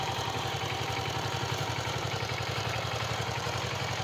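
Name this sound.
power tiller engine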